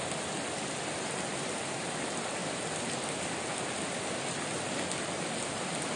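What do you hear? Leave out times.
Heavy tropical rain pouring steadily onto trees and corrugated metal roofs, an even hiss.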